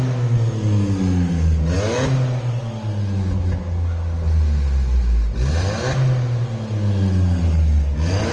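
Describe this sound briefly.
Hyundai HB20's 1.0 three-cylinder engine revved repeatedly while stationary, with its remote-controlled exhaust cutout valve open so the exhaust sounds sportier than stock.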